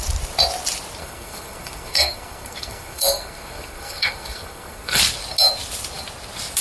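About six short, sharp clinks and knocks of hard objects, at uneven intervals of roughly a second, each with a brief ring.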